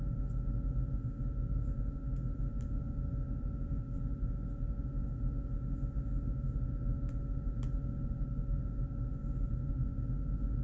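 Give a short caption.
Steady background hum of room noise with two faint, constant whining tones, one higher than the other, and a few faint ticks scattered through it.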